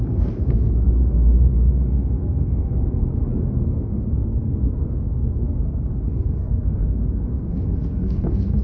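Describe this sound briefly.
Steady low rumble of a car driving along a city street.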